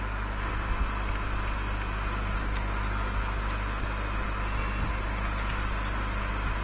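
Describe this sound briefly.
A steady low hum under a faint even hiss, with a few faint clicks.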